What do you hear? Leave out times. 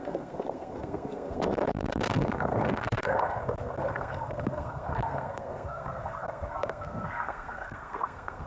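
Muffled underwater sloshing and gurgling of water heard through a camera held just below the surface.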